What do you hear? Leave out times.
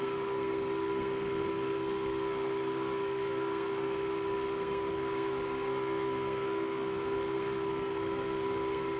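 Motorboat engine running loud and steady at constant throttle while towing, holding one unchanging pitch, over an even rush of churning wake water.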